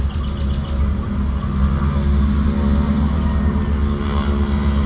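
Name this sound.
engine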